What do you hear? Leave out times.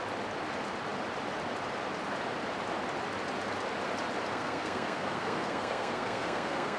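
Heavy rain falling steadily, a dense even hiss with a few sharper drip ticks, growing slightly louder over the stretch.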